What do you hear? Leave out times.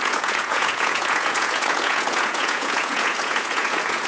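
Large audience applauding steadily.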